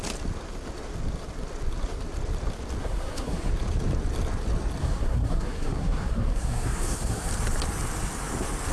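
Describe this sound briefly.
Road traffic heard from a moving bicycle, with a steady low wind rumble on the microphone.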